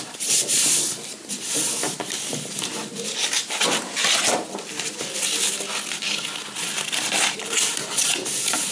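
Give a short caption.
A sheet of cardboard being handled and folded by hand: irregular crinkling and rustling of the paper, with occasional sharp clicks as creases are pressed in.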